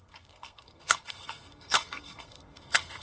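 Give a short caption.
Crosman 760 Pumpmaster multi-pump air rifle being charged.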